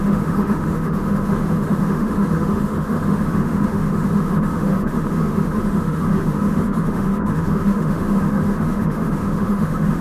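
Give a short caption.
ČKD class 742 diesel locomotive's engine running steadily while the locomotive is under way.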